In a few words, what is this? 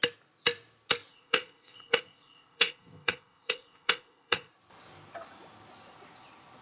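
chopping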